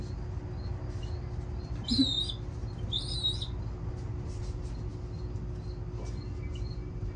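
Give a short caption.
Young racing homer pigeon calling.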